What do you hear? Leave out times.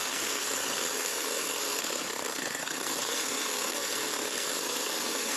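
Handife 20-volt brushless 8-inch battery mini chainsaw starting up a moment in and running steadily while its chain cuts through a small log: an even motor whine with the hiss of the chain in the wood.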